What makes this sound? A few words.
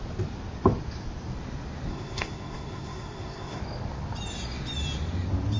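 animal call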